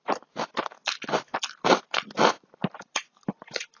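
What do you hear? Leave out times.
A person chewing crunchy food with the mouth.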